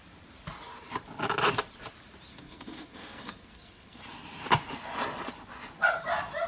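Dry packing straw rustling and scraping against cardboard as hands work in a filled cardboard box, in irregular bursts, with one sharp tap about two-thirds of the way through.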